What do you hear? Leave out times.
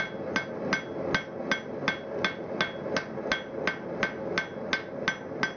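Rounding hammer striking a white-hot layered Damascus billet on a steel anvil.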